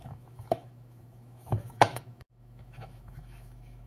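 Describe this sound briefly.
A tablet in a folio cover being handled: scattered taps, clicks and knocks against the case and desk.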